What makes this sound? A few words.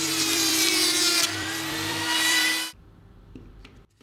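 biscuit joiner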